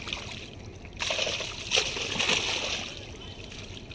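Water splashing in a sudden noisy burst of under two seconds, starting about a second in, with a sharper splash in the middle.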